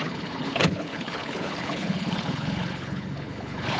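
Small 8-horsepower Yamaha outboard motor running steadily under way, pushing an aluminium dinghy. A sharp knock comes about a second in, and the rush of water grows louder near the end as the boat swings into a tight turn.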